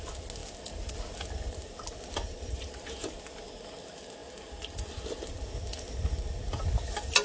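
Scattered light clicks and scrapes of a wooden spoon and chopsticks against a steel frying pan and a metal pot during eating, over a low, uneven rumble.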